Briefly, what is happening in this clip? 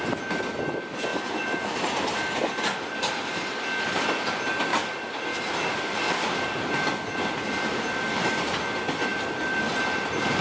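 Canadian Pacific freight train's autorack cars rumbling and clattering over a level crossing while the crossing's warning bell rings steadily.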